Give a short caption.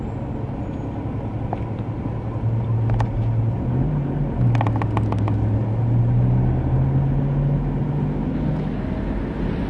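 A car's engine running and tyres rolling over a rough, partly unpaved mountain road, heard from inside the car.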